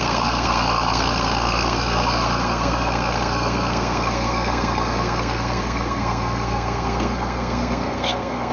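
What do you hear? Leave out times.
Crawler bulldozer's diesel engine running steadily as the machine pushes soil with its blade.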